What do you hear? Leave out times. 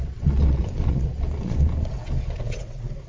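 4x4 vehicle crawling over a rough trail: a low engine rumble with uneven bumps and knocks from the body and suspension.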